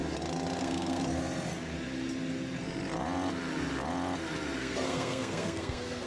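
Small two-stroke brush cutter engine running, with its speed rising and falling around the middle.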